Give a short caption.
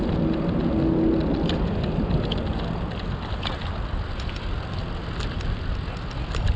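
Bicycle rolling along a trail: a steady crackling tyre noise mixed with wind on the microphone.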